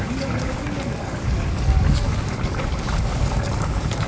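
Steady low rumble and hiss of background noise, with faint voices in the distance.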